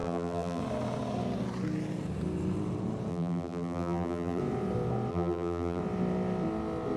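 Motorcycle engines revving hard. About three seconds in, one engine's pitch climbs steeply and is held at high revs for a few seconds before dropping off near the end, as for a rear-wheel burnout.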